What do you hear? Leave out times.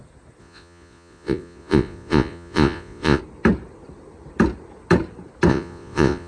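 Hammer blows on a wooden chair frame.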